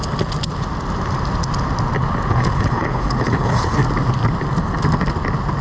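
Pantheon Trip longboard's wheels rolling over pavement: a steady, loud rumble with frequent irregular clicks from cracks and joints in the surface.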